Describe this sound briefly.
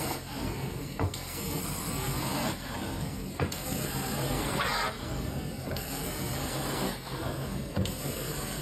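Carpet extraction wand's steady rushing suction as it is drawn across wet carpet, over a steady machine hum.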